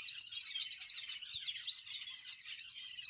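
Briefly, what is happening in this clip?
Many small birds chirping and twittering at once in a dense, continuous chorus.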